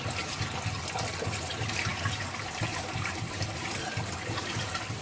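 Water rushing steadily, as of a river or stream.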